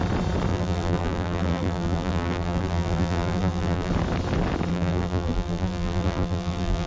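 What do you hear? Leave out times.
Quadcopter drone's propellers humming steadily as it hovers low and descends toward grass to land, with wind buffeting the microphone.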